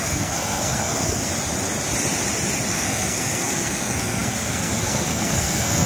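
Sea surf breaking and washing over rocks along a rocky shore, a steady rush of water.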